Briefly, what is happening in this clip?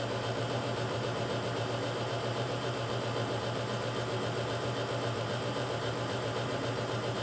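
Standard 80% gas furnace running in its heat-up stage: the combustion inducer motor running and the burners lit, a steady even hum. The indoor circulating blower is still off while the heat exchanger warms.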